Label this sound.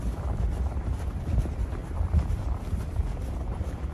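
vehicle engine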